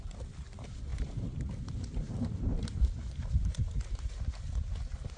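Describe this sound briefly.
Footsteps walking on a rough road surface, a steady patter of steps over a continuous low rumble on the microphone.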